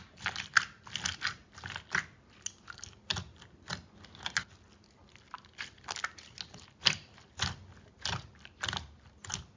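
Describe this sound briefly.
Clear slime packed with foam beads being squeezed and pressed by hand.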